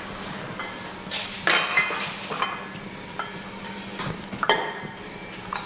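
Café clatter: crockery, glasses and cutlery clinking and knocking now and then over a steady low hum.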